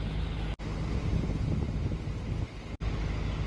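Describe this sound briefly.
Fishing boat's engine running with a steady, loud low drone.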